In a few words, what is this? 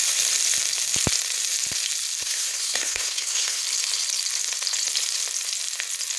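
frying food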